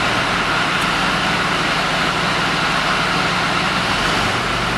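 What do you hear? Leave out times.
Leopard 2A4 tank's V12 diesel engine running loudly and steadily as the tank manoeuvres slowly inside a large hall. A steady high whine rides over the engine note.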